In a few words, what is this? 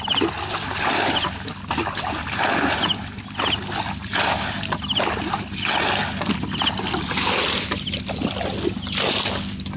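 bucket bailing water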